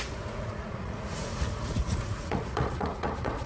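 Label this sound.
knocking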